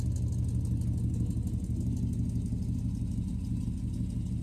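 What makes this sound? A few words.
truck engine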